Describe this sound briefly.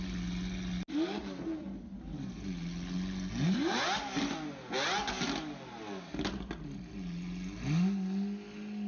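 Lamborghini Aventador LP700-4's 6.5-litre V12 through an Armytrix header-back valvetronic exhaust, revved in a series of quick throttle blips while stationary, dropping back between them to a steady idle.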